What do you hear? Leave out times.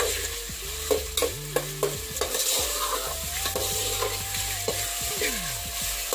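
Raw chicken pieces sizzling as they fry over a high flame in a metal pot, with a metal spoon scraping and clicking against the pot as they are stirred.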